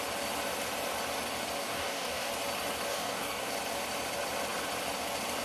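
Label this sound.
metal lathe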